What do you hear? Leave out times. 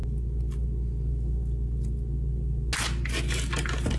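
Knife cutting strawberries and banana on a wooden cutting board: light, scattered taps and cuts over a steady low hum.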